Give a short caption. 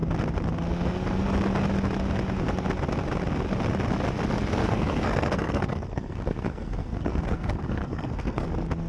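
Front-wheel-drive dirt-track race car's engine heard from inside the cockpit at racing speed.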